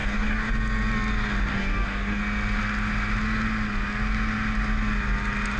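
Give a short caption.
Arctic Cat M8000 snowmobile's 800 two-stroke twin engine, heard from the rider's helmet, revving up and down as it ploughs through deep snow.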